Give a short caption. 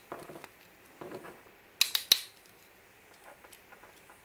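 Hand crimping tool clicking as yellow insulated terminals are crimped onto wire: about a dozen sharp clicks spread through.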